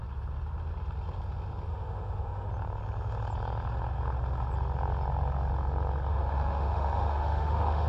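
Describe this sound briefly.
B-25 Mitchell bomber's twin Wright R-2600 radial engines running, growing steadily louder as the aircraft rolls along the runway toward the microphone.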